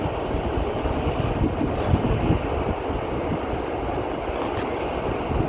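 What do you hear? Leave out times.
Large waterfall rushing: a steady, unbroken noise of falling water.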